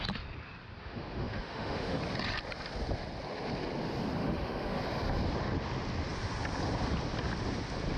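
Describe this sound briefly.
Whitewater rapids rushing loudly around a kayak, with water buffeting the microphone.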